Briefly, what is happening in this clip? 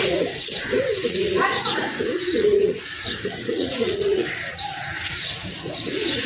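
Domestic pigeons cooing, low wavering coos going on throughout.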